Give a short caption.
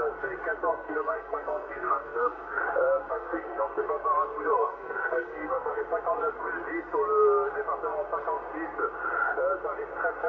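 A distant CB station's voice received on single sideband (USB) through the Yaesu FT-450 transceiver's speaker. The speech is thin and narrow-band, cut off above and below, with a faint steady hum underneath.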